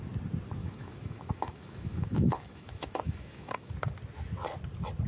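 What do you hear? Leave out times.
A dog chewing food on the ground: irregular small sharp cracks and clicks of crunching, between soft wet smacks of its mouth.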